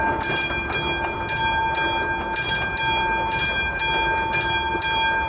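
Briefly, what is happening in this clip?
Electromechanical warning bell of an AŽD 71 level-crossing signal ringing in a fast, even stream of strokes, the warning that a train is approaching.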